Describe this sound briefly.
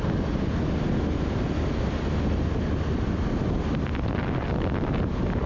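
BMW R1200GS Adventure's boxer-twin engine running at road speed, with heavy wind buffeting on the microphone.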